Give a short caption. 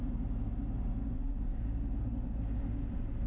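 Bobcat E42 mini excavator's diesel engine and hydraulics running steadily under load, heard from inside the cab, as the machine grabs and lifts stumps with its bucket and thumb.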